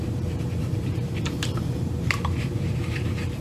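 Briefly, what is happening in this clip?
Fingertips rubbing and scratching at the scalp through thick curly hair while oil is worked in: soft, scattered scratchy rustles.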